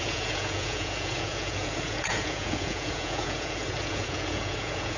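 Steady low hum with a faint hiss. A steel spoon taps the clay cooking pot twice, about two seconds in and again at the end, while lentil paste is spooned into the pot.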